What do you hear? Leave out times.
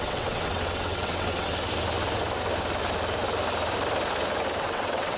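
Eurocopter EC120B helicopter, a single-turbine helicopter, running close by.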